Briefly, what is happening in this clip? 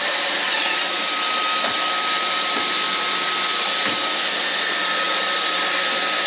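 iRobot Roomba robot vacuum running, its motor and brushes making a steady noise with a thin high whine over it. A few sharp knocks come through as it jams against the chair legs around it.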